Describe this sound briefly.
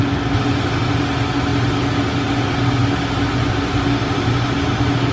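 Steady low hum of a running machine, with two constant droning tones and no change in pitch or level.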